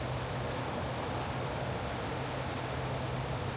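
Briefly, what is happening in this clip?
Turbulent whitewater rushing below a dam, a steady hiss.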